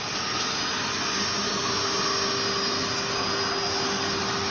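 Bamboo skewer sharpening machine running steadily: motor, drive and cutter heads whirring with one constant hum, together with the rush of the dust collector's fan drawing through the hose.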